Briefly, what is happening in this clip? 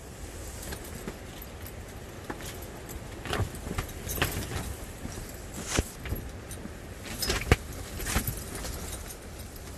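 Canvas tent buffeted by strong wind: a low rumble of wind with irregular sharp snaps and rattles from the fabric and its fittings.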